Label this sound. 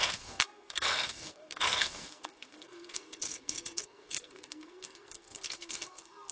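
power drill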